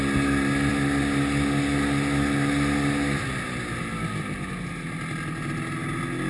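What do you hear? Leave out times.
Yamaha snowmobile engine running at a steady pitch as the sled rides through deep powder.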